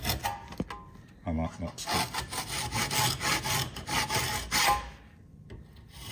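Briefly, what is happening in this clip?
Tenon saw cutting through timber with steady back-and-forth strokes, as the waste is sawn out of a halving joint.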